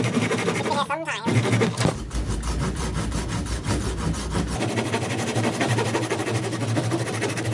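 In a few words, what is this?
hand saw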